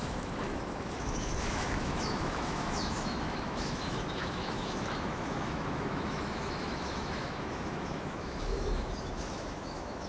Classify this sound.
Soundscapes > Urban